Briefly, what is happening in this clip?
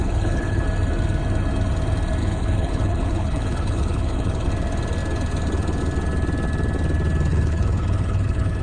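Helicopter in flight heard from inside the cabin.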